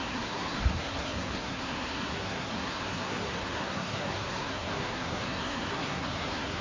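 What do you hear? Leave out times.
Steady hiss of trickling, splashing water.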